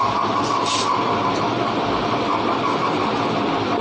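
A steady mechanical hum with a faint held tone, and a brief scratch of a marker writing on a whiteboard about a second in.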